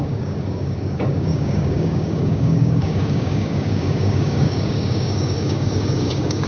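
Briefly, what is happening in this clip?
Porang tuber washing machine running with a steady machine noise, tubers tumbling inside.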